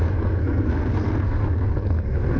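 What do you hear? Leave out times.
Steady, loud low rumble of wind buffeting a camera microphone during a mountain bike ride, with scattered clicks and rattles from the bike on rough ground.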